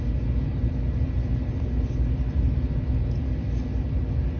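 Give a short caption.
Steady low background rumble with a faint, steady high-pitched whine, and a few faint soft scratches.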